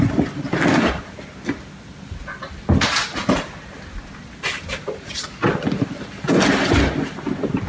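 A backpack being rummaged and handled, with an item pulled out of it: a few short bursts of rustling and knocking, the loudest about a second in, around three seconds in and near seven seconds in.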